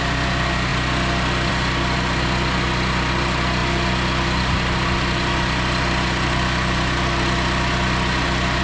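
Engine of an engine-driven welder-generator running steadily at a constant speed.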